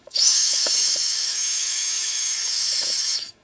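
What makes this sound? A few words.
airbrush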